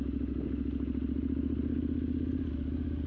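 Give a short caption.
Triumph Scrambler 900's parallel-twin engine running steadily at low speed, with light clatter and crackle from the tyres rolling over gravel.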